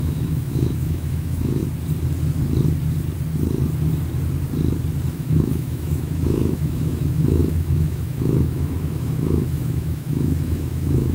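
Domestic cat purring softly and steadily while being stroked, the purr swelling with each breath a little more than once a second.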